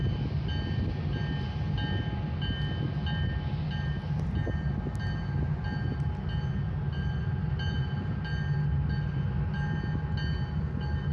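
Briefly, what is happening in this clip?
Two EMD diesel locomotives, a CN GP9RM and a GP38-2, rumbling as they approach and pass.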